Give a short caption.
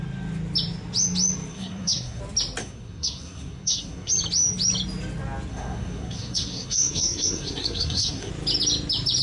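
Caged Javan bush lark (branjangan) of the Papuan 'aliena' type singing.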